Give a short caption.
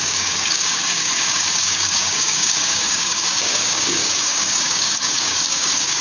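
Chicken pieces and sliced onions sizzling steadily in oil in a non-stick pot.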